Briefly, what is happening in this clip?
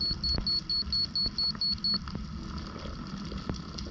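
Underwater sound heard through a camera housing on a deep freedive.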